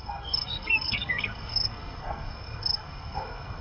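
Background meadow ambience of chirping crickets: short high chirps repeating every half second to a second, with a brief flurry of lower chirps about a second in.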